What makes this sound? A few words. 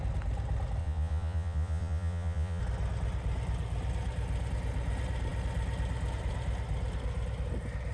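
motorcycle engine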